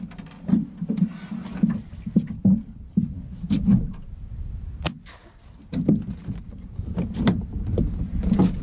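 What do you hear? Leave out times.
Water slapping against the hull of a flat-bottom boat in irregular low pulses, with the knocks and sharp clicks of gear being handled on the deck.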